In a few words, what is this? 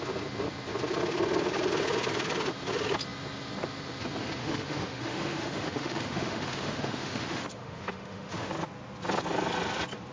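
hand saw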